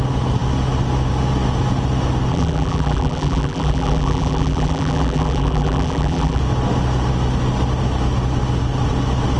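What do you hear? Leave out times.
1981 Cessna 152's four-cylinder Lycoming O-235 engine and propeller running steadily in flight, a loud, even drone whose pitch does not change.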